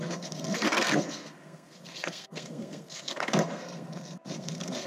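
Skateboard's wheels rolling on concrete, with sharp clacks as the board spins under the skater and he lands back on the deck, about a second in and again about three and a half seconds in, during no-pop fakie shove-its.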